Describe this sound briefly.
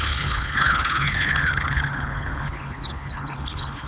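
XK K110 micro RC helicopter's electric motors and gears whining as its rotors spin.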